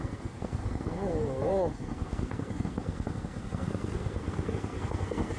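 Hot-spring geyser jet blasting water into its pool: a loud, steady rushing and splashing of falling water and spray, very strong. A man's "wow" rises over it about a second in.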